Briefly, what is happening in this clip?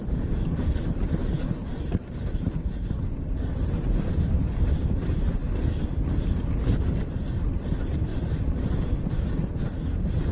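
Mountain bike riding fast over a dirt track: tyre rumble and rattling clicks from the bike under steady wind buffeting on the microphone.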